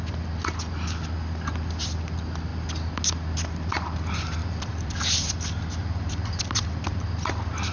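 Tennis ball struck with a racket on forehands: three sharp hits about three and a half seconds apart, each following a quieter bounce of the ball on the hard court. Shoes scuff on the court between shots over a steady low hum.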